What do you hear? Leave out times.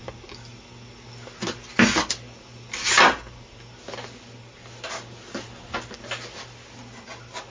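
Hand work on model parts at a workbench.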